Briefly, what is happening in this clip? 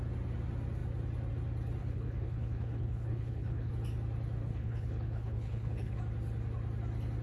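LiAZ-677MB bus's V8 engine running steadily.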